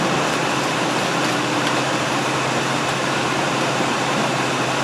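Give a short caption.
Diesel train running along the line, heard from inside the car: a steady engine hum over even running noise.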